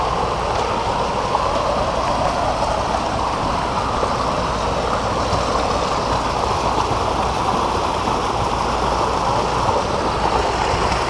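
Water gushing from an inlet pipe into a round concrete hatchery rearing tank: a steady, unbroken rushing splash.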